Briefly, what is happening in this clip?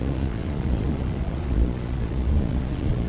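Low, uneven rumbling noise in a concrete parking garage, picked up by a phone carried along at walking pace.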